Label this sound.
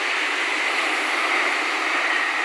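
train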